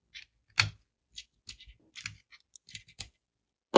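Scattered small clicks and taps of metal tweezers and plastic jumper-wire connectors being pushed onto a sensor board's header pins. A louder click comes a little under a second in, and another at the very end.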